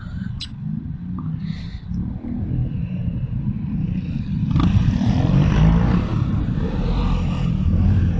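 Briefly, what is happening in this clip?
Honda NC750X parallel-twin engine running at low speed through a turn.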